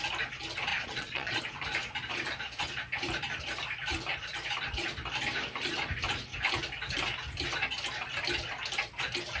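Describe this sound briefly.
Many mechanical pendulum clocks ticking at once and out of step, making a faint, dense, uneven patter of ticks.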